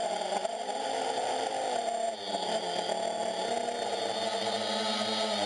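Quadcopter's electric motors and propellers whining, heard up close from a camera on the frame, the pitch wavering with the throttle; it dips briefly and drops in pitch about two and a half seconds in, then holds steady.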